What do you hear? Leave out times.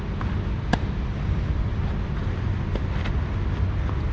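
Tennis rally.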